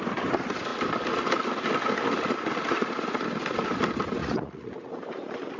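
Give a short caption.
A sled pulled by dogs slides fast over snow, making a continuous rough scraping hiss, with wind buffeting the microphone.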